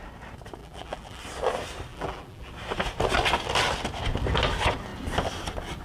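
Paper instruction sheets being leafed through and turned by hand, rustling in several short bursts.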